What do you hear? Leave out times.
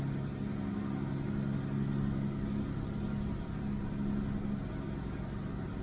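Semi-truck diesel engine running under way, heard from inside the cab.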